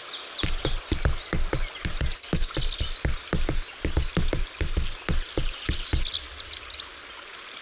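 Hooves of an Iberian ibex clicking on rock as it walks, a run of sharp irregular knocks that stops about six seconds in. Short, high falling bird chirps sound throughout.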